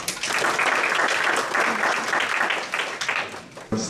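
Audience applauding: a dense run of hand claps that eases off shortly before the end.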